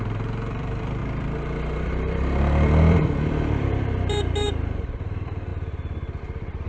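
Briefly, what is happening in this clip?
Yezdi Scrambler's 334 cc single-cylinder engine running as the bike is ridden along a rough road and dirt trail.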